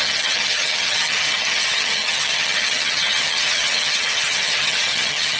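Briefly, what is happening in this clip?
Diesel-driven band sawmill running steadily, its band blade sawing through a teak log with a continuous high hiss over the engine's drone.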